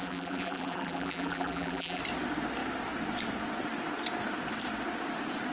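A fork clicking and scraping now and then against a metal plate of noodles, with wet chewing, over a steady background hiss. The clearest clicks come a little past one and a half seconds in.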